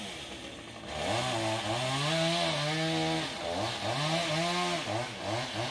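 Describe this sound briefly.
Two-stroke chainsaw revved in repeated bursts, its pitch climbing and falling each time, dropping back to a lower idle between bursts.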